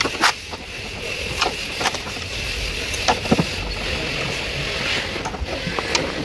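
Metal socket and extension bar clinking against the strut top-mount nuts as they are worked by hand: about six sharp, separate clinks over a steady background hum.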